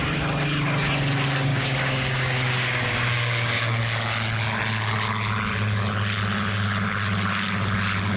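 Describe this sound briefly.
Rolls-Royce Griffon V12 engine of a Spitfire flying past.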